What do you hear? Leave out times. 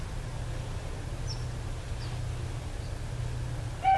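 Hound baying on the trail of a swamp rabbit.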